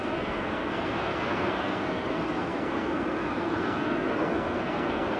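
Boeing 747-400's jet engines running, a steady rushing engine noise with a faint steady whine.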